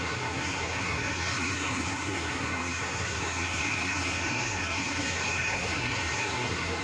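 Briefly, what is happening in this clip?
Electric hair clipper buzzing steadily as it is run through a man's short hair over a comb, a steady even hum with no break.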